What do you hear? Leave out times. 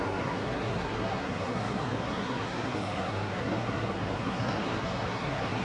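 City street traffic.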